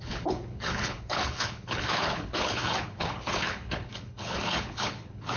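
Footsteps on a hardwood floor: an irregular run of soft taps and scuffs, about two or three a second.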